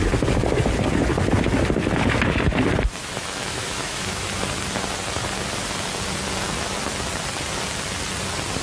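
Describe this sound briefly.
Horses galloping on an early sound-film soundtrack thick with steady hiss.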